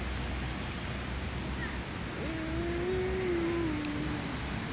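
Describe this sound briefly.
Steady outdoor noise haze with a low rumble.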